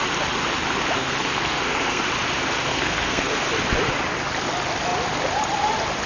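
Shallow stream running over rocks: a steady rush and trickle of water.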